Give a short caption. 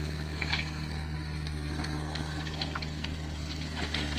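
Kobelco mini excavator's diesel engine running steadily.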